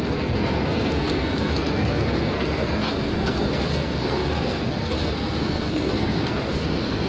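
CNC rebar cage forming machine running: a steady mechanical rumble and rattle as the steel rebar cage turns on its rollers, with a couple of sharp metallic clinks.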